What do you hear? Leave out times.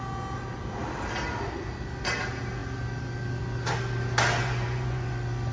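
Ermaksan Power Bend Falcon 242-ton CNC hydraulic press brake running with a steady low hum, broken by a few sharp knocks.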